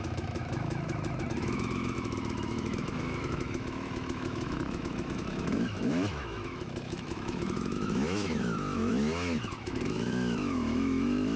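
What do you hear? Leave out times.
Dirt bike engine running under way on a trail, the throttle opening and closing.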